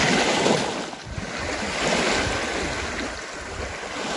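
Small waves lapping softly on a pebbly lakeshore, the wash swelling and easing.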